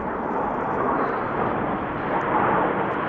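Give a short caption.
Formation of nine BAE Hawk T1A jet trainers flying past.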